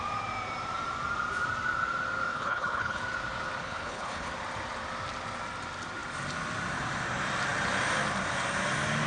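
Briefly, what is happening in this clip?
Emergency vehicle siren wailing, its pitch rising and falling, as the vehicle pulls away.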